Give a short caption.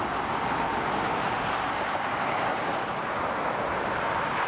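Steady traffic noise of heavy lorries and cars passing at speed, an even wash of sound with no single standout event.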